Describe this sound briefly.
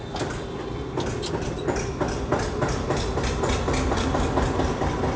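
Massey Ferguson 9500 tractor's three-cylinder diesel engine idling.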